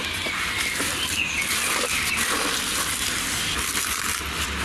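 Thin plastic cling film crinkling and crackling as hands press and tuck it around a ball of dough on a steel plate, with a burst of louder crackles about four seconds in.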